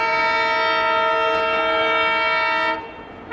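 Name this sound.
train horn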